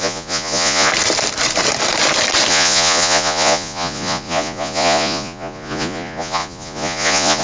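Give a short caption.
Packing wrap crinkling and tearing as a parcel is unwrapped by hand, with steady rustling and a few louder sharp snaps.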